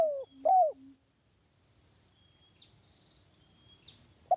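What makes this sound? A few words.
dove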